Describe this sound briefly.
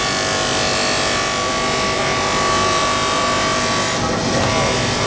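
An electric buffing motor runs steadily as a briar pipe bowl is held against its spinning buffing wheel.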